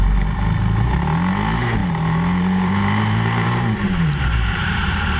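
Yamaha XT660X's single-cylinder engine accelerating: its pitch climbs, drops sharply at a gear change about one and a half seconds in, climbs again, then falls away as the throttle closes around three and a half seconds in. Wind and road noise rush steadily underneath.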